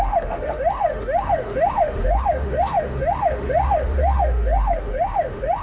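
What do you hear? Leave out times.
Ambulance siren in yelp mode, heard from inside the vehicle.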